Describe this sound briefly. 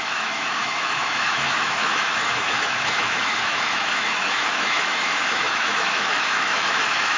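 Heat gun blowing steadily with a faint high whine, holding a freshly sprayed liquid powder coat at about 400 degrees in its gel state to cure it.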